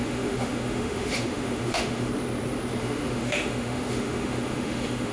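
Raw carrots cracking, four or five sharp crunches spaced irregularly a second or more apart, as a deer bites carrots fed by hand and they are snapped into pieces, over a steady background hum.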